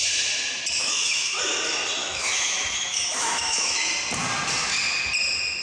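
A badminton rally: rackets striking the shuttlecock about once a second, with shoes squeaking on the wooden court floor.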